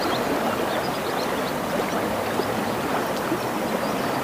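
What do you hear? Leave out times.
The upper Volga flowing past the bank, a steady rush of running water.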